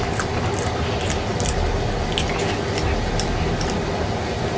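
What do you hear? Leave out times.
A man chewing a mouthful of ramen noodles close to the microphone.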